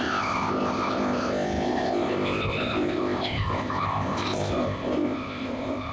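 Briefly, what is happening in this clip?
Car tyres squealing continuously, the pitch wavering up and down, over the sound of a running engine.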